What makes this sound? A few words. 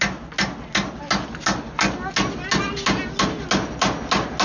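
hammer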